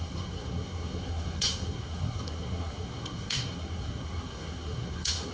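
ME-8111 limit switch clicking as its actuator is worked by hand under test: four sharp clicks about two seconds apart, over a faint steady hum.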